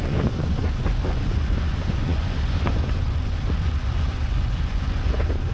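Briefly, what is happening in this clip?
Car engine running at low speed, heard from inside the cabin as the car is driven slowly over a grassy dirt track: a steady low hum.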